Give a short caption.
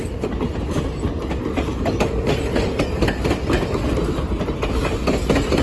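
Great Smoky Mountains Railroad passenger cars rolling past close by, a steady rumble with the steel wheels clicking and clacking over the rail joints.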